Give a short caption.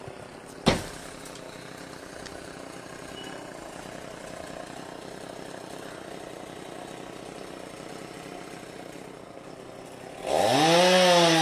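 Chainsaw idling.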